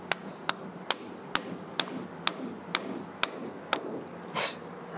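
A mallet striking a wooden block about ten times in a steady rhythm, roughly two sharp knocks a second, stopping about four seconds in. The block is being driven against the edge of a cured epoxy resin pour to knock it loose from its mold.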